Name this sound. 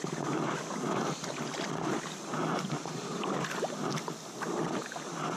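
water lapping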